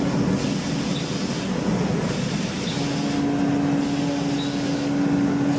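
CNC machining centre cold-forming M8 threads in an aluminium block with a thread-forming tool: a steady hiss of coolant spray over the running machine, swelling at intervals. A steady hum joins about three seconds in.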